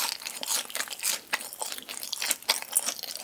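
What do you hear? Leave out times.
Close-up crunching and chewing of BHC Bburinkle cheese balls, fried balls with a crisp seasoned shell.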